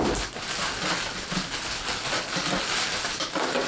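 Clear plastic wrapping crinkling and rustling as it is pulled off a karaoke speaker, with a thump just after the start.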